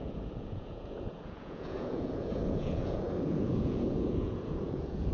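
Ocean surf breaking and washing up the beach, with wind buffeting the microphone; a wave crashes and rushes in, swelling louder around the middle before easing off.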